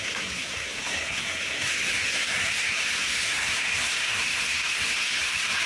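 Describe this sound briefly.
Tahu bakso (meatball-stuffed tofu) deep-frying in a pan of hot oil.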